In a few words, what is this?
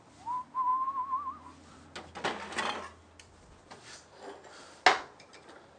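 whistling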